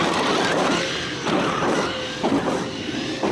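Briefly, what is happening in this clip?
Thunder Tiger ER4 G3 1/8-scale RC rally car driving on loose dirt: its motor whine rises and falls with the throttle over the scrabble of tyres on dirt and gravel, with repeated knocks from landings and bumps.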